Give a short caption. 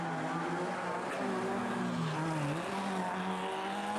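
Autocross racing car engines revving hard on a dirt track, the pitch climbing and dropping again and again as the cars accelerate out of corners and lift off, with two engines heard at once at times.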